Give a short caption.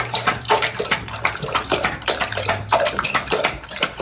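American Staffordshire Terrier lapping water from a stainless steel bowl in quick, continuous laps.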